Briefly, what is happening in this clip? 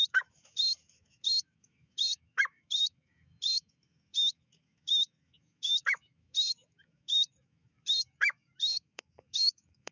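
Grey francolin calling.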